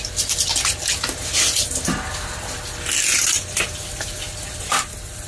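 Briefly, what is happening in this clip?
Wet handling sounds of rockfish being shifted about on a plastic cutting board by gloved hands: scattered taps and squelches.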